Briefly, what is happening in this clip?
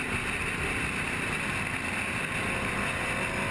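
Sport motorcycles running at highway speed, heard from a rider's helmet camera: a steady rush of wind over the microphone with the engines' drone shifting in pitch underneath.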